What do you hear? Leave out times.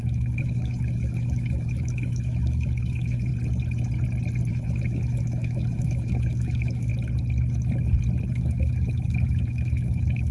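Muffled underwater sound in a koi pond: a steady low hum with a faint high steady tone over soft water movement.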